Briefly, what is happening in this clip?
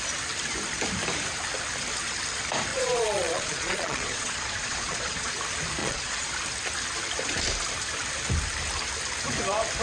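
Steady outdoor hiss with faint low voices, and a few dull thuds as a heavy log is rocked and tipped end over end on the ground.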